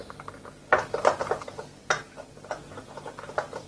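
Spatula stirring a soap-and-salt slime in a glass bowl, making irregular light clicks and taps against the glass in small clusters.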